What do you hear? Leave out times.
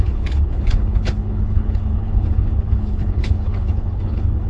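Steady low engine and tyre rumble heard from inside a vehicle's cab as it drives over a gravel dirt road, with scattered ticks and rattles throughout.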